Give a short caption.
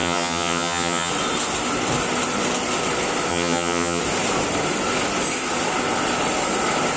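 Electro-pneumatic pipe bending machine running on a trial after an axis drive repair: a steady, loud machine noise, an even hiss with a few steady hum tones and no separate strokes.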